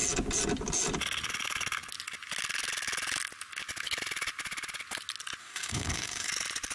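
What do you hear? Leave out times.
Hand ratchet with an extension clicking in runs, with short pauses, as small 8 mm screws are backed out.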